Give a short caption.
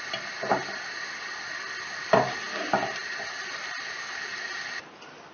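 Pancake batter sizzling in hot oil in a frying pan, with a few light clicks of a metal fork against the pan as a pancake is turned.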